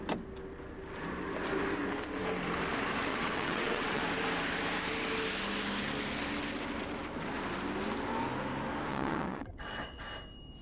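A car drives by, its engine and road noise swelling and then holding steady before cutting off abruptly about nine and a half seconds in. A few clicks and a short high bell ring follow.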